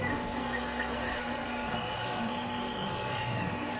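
Steady machine hum and hiss, with a faint high whine that slowly rises and falls.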